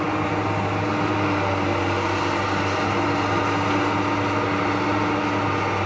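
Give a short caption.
Diesel engines of a hydraulic excavator and a Hino dump truck running steadily while the excavator loads red earth into the truck's steel bed.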